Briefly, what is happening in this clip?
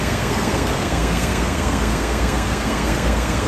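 Rooftop air-conditioning units and ventilation ducts running: a steady low rumble with a faint hum.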